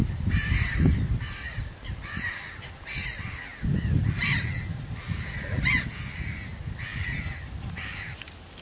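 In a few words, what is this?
crow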